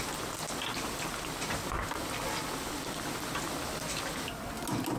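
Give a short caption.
Hot oil in a deep fryer sizzling and bubbling around a wire basket of fish cakes and dumplings, with light clicks and clinks of the metal basket.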